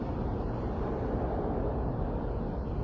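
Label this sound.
ambient noise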